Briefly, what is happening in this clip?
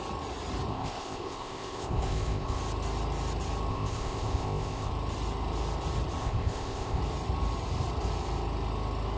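Small portable petrol generator running steadily.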